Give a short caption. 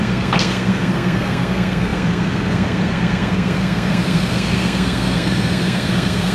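Restaurant exhaust hood fan running with a steady low hum, over the scrubbing of a hot flat-top griddle with a scouring pad and water, the water sizzling and steaming on the hot steel.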